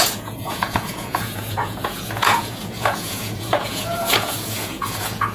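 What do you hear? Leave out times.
A plastic dumpling press being wiped with a cloth and handled.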